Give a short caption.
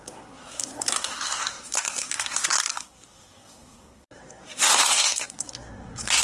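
Car tyre rolling over and crushing piles of crunchy snacks.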